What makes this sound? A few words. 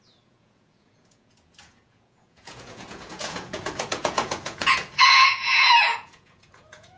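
rooster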